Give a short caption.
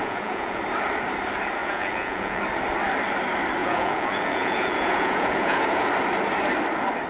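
Jet roar from the four Rolls-Royce Olympus turbojets of an Avro Vulcan B2 bomber in a display pass.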